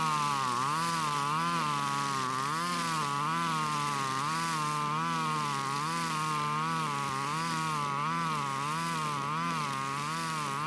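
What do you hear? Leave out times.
Husqvarna 542RBS backpack brush cutter's 42cc two-stroke engine running at high revs while its 2.4 mm square nylon line cuts tall grass.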